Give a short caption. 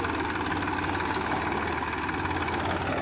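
Massey Ferguson 245 tractor's three-cylinder diesel engine running steadily under load as its rear blade digs through hard-packed soil.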